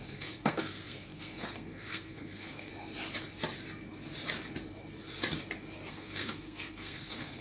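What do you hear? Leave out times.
Hands kneading a soft, buttery dough on a floured worktop: faint, irregular pats and squishes as the dough is pressed and folded.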